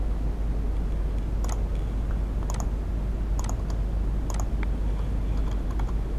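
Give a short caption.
Computer mouse and keyboard clicking: about half a dozen sharp clicks.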